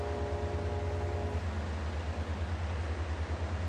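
Diesel engine running as a low, steady rumble with a fast, regular pulse. A steady horn note sounds over it for the first second and a half, then stops.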